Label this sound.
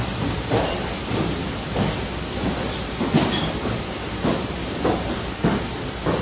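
footsteps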